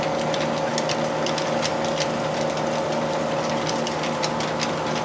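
HO scale model train with Soo Line GP30 and F-unit model locomotives running past: a steady electric motor hum with several held tones, over light, irregular clicking.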